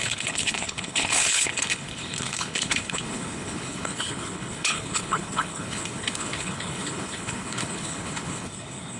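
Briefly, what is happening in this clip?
Plastic food packets crinkling as they are handled, in several bursts.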